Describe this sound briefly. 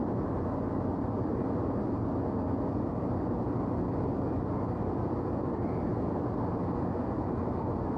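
Steady downtown city ambience: an even, low rumble of distant traffic with no single event standing out.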